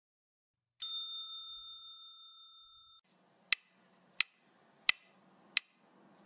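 A single bell-like ding about half a second in, ringing with several clear tones and fading away over about two seconds. It is followed by a faint low drone with a sharp, steady tick about one and a half times a second.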